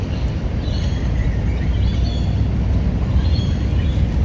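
Outdoor park ambience: birds chirping now and then, high and brief, over a steady low rumble.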